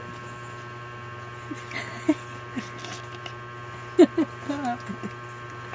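Steady low electrical hum, with a few brief, soft vocal sounds with sliding pitch about two seconds in and again around four seconds in.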